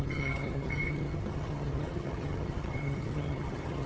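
Background noise of an underground MRT station heard while walking through it: a steady low rumble, with two short high-pitched beeps in the first second and another about three seconds in.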